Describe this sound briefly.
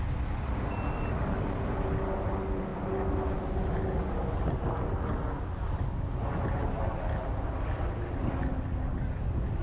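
Steady wind noise on the microphone of a moving electric scooter, with city street traffic mixed in.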